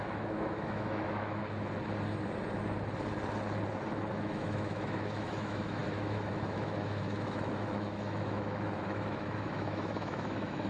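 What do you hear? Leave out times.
Denel Rooivalk attack helicopter hovering low, its rotor and twin turboshaft engines running steadily: a loud, even noise over a deep hum.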